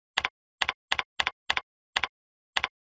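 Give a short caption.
Typing on a computer keyboard.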